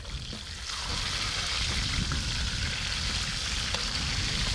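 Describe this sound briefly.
Whole tilapia shallow-frying in hot oil in a stainless steel pan.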